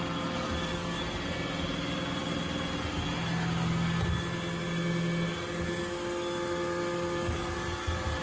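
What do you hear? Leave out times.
iRobot Roomba 960 robot vacuum running as it cleans a hardwood floor.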